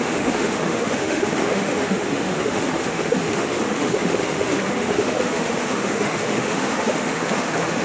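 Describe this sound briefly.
Shallow rocky stream running over stones and small cascades: a steady rush of water with constant splashing and gurgling.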